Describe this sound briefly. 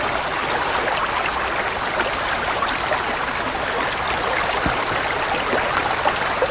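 Gentle stream flowing steadily, a continuous rush of water flecked with small splashes and trickles.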